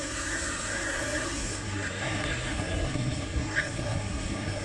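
CNC router spindle running steadily with its bit cutting into a wood board: a constant hum with cutting noise over it and a few short sharp clicks.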